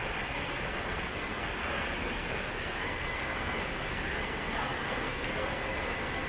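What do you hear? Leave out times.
Busy outdoor city ambience.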